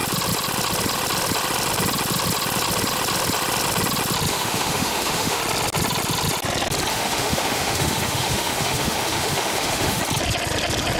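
A boat's engine running steadily, under a wash of noise. Near the end a louder low rumble cuts in and the higher hiss drops away.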